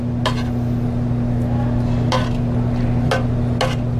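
Metal kitchen tongs clicking against a stainless steel pan, about four sharp clicks spread over the few seconds, over a steady low hum.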